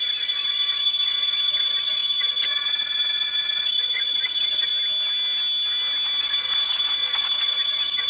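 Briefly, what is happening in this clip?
Tormach PCNC 440 mill's spindle and axis motors while a 1/16-inch ball end mill cuts a groove in brass bar, sped up twentyfold.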